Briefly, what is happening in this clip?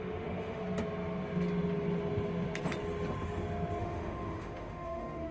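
Hitachi-built ScotRail Class 385 electric multiple unit under way, its traction motors and inverters giving a steady whine of several held tones, heard inside the carriage, with a few sharp clicks.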